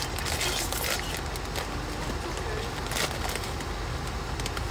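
Crinkling and crackling of a foil snack-chip bag being pulled open and handled, in a few sharp bursts, the loudest about three seconds in. A steady low road rumble from the moving car sits underneath.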